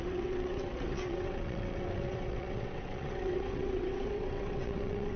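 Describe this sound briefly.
Tractor engine running under way with a steady whine.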